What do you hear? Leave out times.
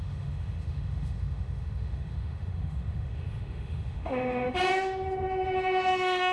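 A bugle sounding a ceremonial salute call.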